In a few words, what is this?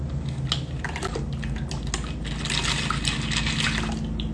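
liquid pouring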